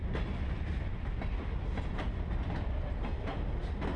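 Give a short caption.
Freight cars (covered hoppers and boxcars) rolling past on the track: a steady, loud rumble of steel wheels on rail, with a running clatter of clicks as the wheels cross rail joints.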